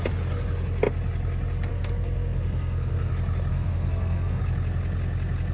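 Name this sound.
diesel engine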